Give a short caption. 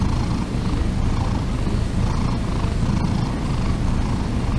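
Domestic cat purring steadily while its head is being rubbed, the purr pulsing in a slow, regular rhythm.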